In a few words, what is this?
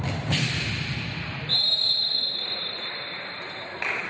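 whistle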